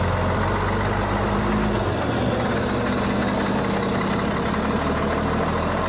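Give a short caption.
LIAZ 706 truck's six-cylinder diesel engine working hard as the truck crawls through deep mud, its revs stepping up and down.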